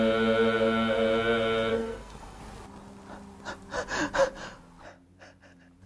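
A steady, chant-like droning hum with many overtones holds, then stops about two seconds in. A few short gasps follow in the quiet.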